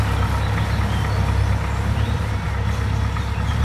[Hi-MD-recorder Sony MZ-NH900, Beyerdynamic MCE 82]